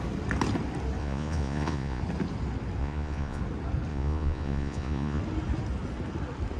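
City street ambience: a steady low rumble with passers-by talking, and a sharp click a little under half a second in.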